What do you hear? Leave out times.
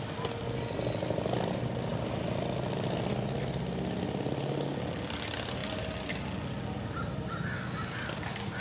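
Street traffic.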